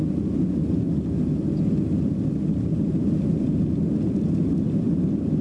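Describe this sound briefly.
Steady low roar inside the cabin of a Boeing 737-700 climbing after takeoff: its CFM56-7B engines and the airflow around the fuselage.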